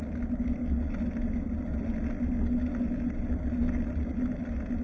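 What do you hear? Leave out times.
Wind buffeting and rumbling on a bicycle-mounted action camera's microphone while riding, mixed with tyre and road noise and a steady low hum.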